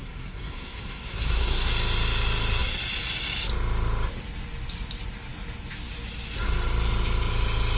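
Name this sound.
airbrush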